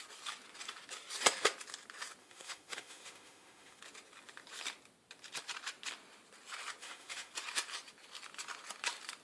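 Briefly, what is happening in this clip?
Red origami paper crinkling and crackling in the hands as it is folded and pressed into a rose shape. The crackles are irregular.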